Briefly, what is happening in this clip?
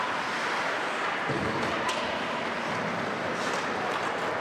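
Steady noisy ice hockey rink ambience during a game.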